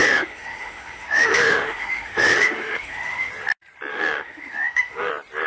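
Frogs croaking: short calls repeated roughly once a second, each a quick run of pulses. The sound drops out briefly a little past the middle.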